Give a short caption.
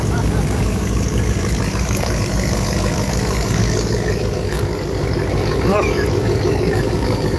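Car engines running at a drag strip, a steady low rumble with people talking in the background.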